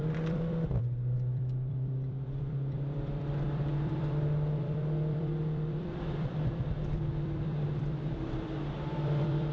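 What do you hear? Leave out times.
Renault Clio RS IV's turbocharged four-cylinder engine under hard acceleration on track.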